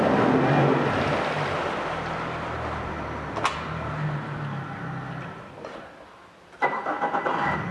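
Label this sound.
outboard motor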